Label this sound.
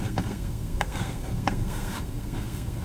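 computer mouse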